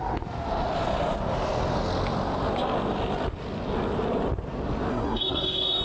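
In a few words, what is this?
air-raid siren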